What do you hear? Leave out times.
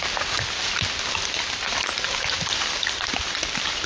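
Black bear walking through dry leaf litter: scattered crackles and rustles of leaves and twigs underfoot over the steady hiss of a trail camera's microphone.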